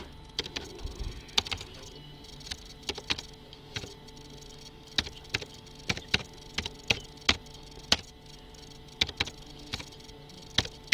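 Typing on a computer keyboard: irregular key clicks in short runs as a string of digits is entered.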